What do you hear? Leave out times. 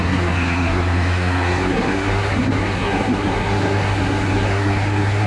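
Tractor diesel engine running under load as the tractor drives over a grass silage pit with a rear buckrake, levelling it off.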